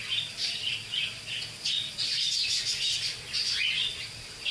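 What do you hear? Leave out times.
A flock of budgerigars chattering, with many rapid, overlapping squawks and chirps.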